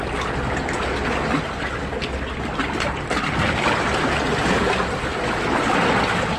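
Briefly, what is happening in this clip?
Sea water washing and lapping against a rocky shore: a continuous surf wash that swells and ebbs.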